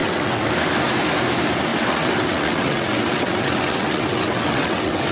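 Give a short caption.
Wind buffeting the microphone and water rushing past the hull of a boat under way, with a steady low engine hum beneath.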